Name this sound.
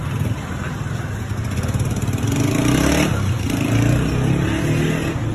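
vehicle engine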